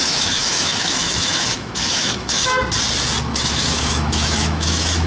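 Car-wash pressure-washer jet spraying water onto a person and the pavement: a steady hiss that drops out briefly several times from about two seconds in, with a low steady hum underneath in the second half.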